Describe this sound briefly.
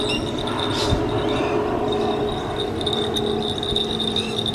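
Crickets chirring steadily at a high pitch over a low rushing background noise.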